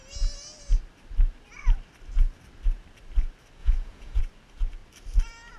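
Heavy footsteps close to the microphone at a steady walking pace, about two a second. Over them a toddler's high-pitched vocalizing: a long, warbling squeal near the start, a short falling cry about one and a half seconds in, and another high call near the end.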